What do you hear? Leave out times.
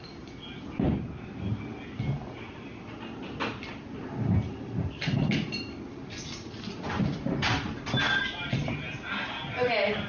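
Hands fiddling with the foil-capped top of a wine bottle, trying to twist it open: scattered small clicks and scrapes.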